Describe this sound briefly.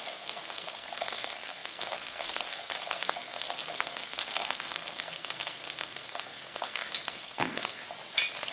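Beef slices, potato and green onion sizzling steadily in oil on a round nonstick grill pan.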